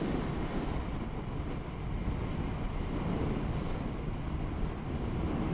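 Wind rushing over the microphone of a motorcycle rider at road speed, with road and engine noise from the moving bike underneath, steady throughout.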